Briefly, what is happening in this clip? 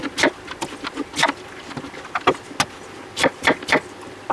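Large kitchen knife chopping fresh pineapple into chunks on a wooden cutting board: sharp knocks of the blade striking the board, irregular and often in quick pairs or short runs.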